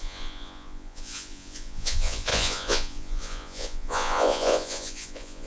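Close rustling and handling noises with several short soft knocks; near the end, scraps of a burst rubber balloon are picked up off a laminate floor.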